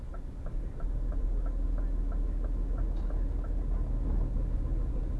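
Turn-signal indicator ticking in the cab, about three ticks a second, stopping about three and a half seconds in, over a steady low rumble of engine and road noise.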